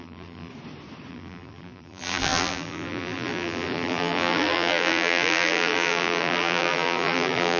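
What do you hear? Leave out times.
Dirt late model race cars' V8 engines running hard around a dirt oval.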